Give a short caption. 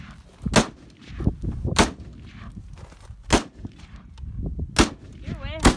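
Rifle gunfire.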